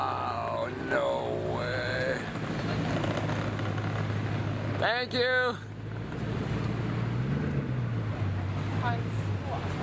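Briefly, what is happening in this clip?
Bugatti Chiron's quad-turbocharged W16 engine started cold: a brief rising whine.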